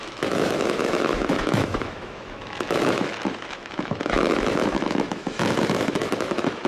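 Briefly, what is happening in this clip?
Aerial fireworks display in a full barrage.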